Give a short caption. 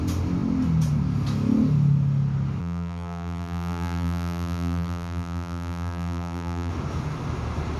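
Steady low hum of motor vehicle engine noise.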